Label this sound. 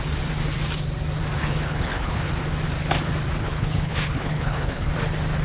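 boat engine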